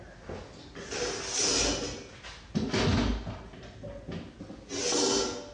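Workshop objects being moved about by hand while searching for a piece of scrap wood: three separate bouts of scraping and knocking a second or two apart, the middle one with a heavy thud.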